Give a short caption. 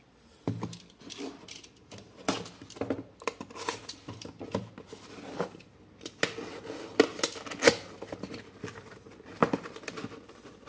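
Cardboard parcel box being opened by hand.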